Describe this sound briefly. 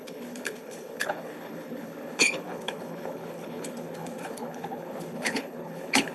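Hand-tool work on a wooden cricket bat's damaged toe: a string of sharp clicks, knocks and scrapes as it is cut and worked.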